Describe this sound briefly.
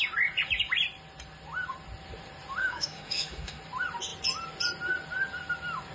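Caged songbird singing.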